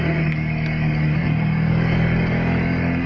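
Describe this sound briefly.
Suzuki SV650S's V-twin engine heard onboard during a track lap, its revs climbing and falling several times as it accelerates, shifts and slows, over steady wind noise.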